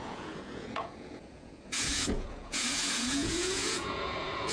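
Homemade radial-turbine jet engine being spun up by its starter in three short, loud bursts, with the turbine's whine rising in pitch during the second and third bursts. A single click comes about a second in.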